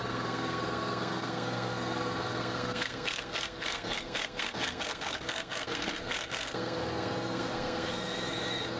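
Angled die grinder running steadily while cleaning battery terminals. About two and a half seconds in, the sound turns choppy with rapid pulses for roughly four seconds as the tool works against a terminal, then it runs steady again.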